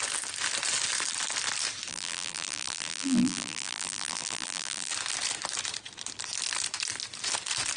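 Crinkling of a clear plastic packet of diamond-painting drills being handled while looking for the end to open it. A brief low falling tone sounds once, a little before halfway.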